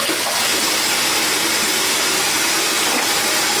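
Bathroom sink tap running steadily, with a few light knocks of things being handled on the counter.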